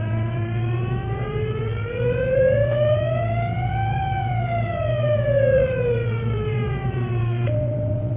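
Small speaker, driven by a homemade two-stage transistor amplifier, playing a swept test tone. A triangle-wave tone rises from about 300 Hz to 800 Hz and falls back down, swelling louder twice as it passes the middle of the sweep. Near the end it switches to a smoother sine tone that starts rising again. A steady low hum runs underneath.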